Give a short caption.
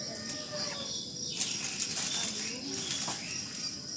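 Crickets trilling steadily in a pre-dawn chorus.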